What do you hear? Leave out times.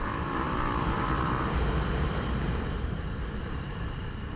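Yamaha YZ450F's 450 cc single-cylinder four-stroke engine revving up and easing off again and again as the dirt bike is ridden hard around a motocross track, with wind buffeting the helmet-mounted microphone.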